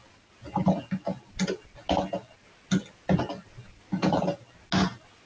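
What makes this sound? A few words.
keyboard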